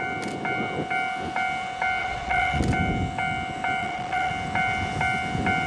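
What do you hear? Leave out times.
JNR Class C57 steam locomotive C57 180 working toward the listener with a steady, even beat of exhaust chuffs.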